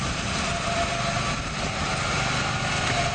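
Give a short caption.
Diesel engine of a Peterbilt hi-rail spray truck running steadily as the truck rolls along the track.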